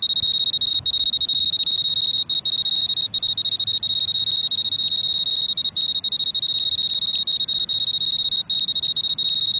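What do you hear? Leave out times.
Handheld radiation meter's alarm, one steady high-pitched tone, sounding while it reads about 1.38 μSv/h above the sediment.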